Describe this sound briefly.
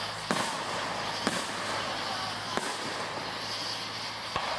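Aerial fireworks display.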